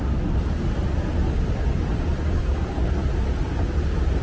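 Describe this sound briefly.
Steady low rumble of a large indoor space's background noise, unchanged throughout, with no distinct sound standing out.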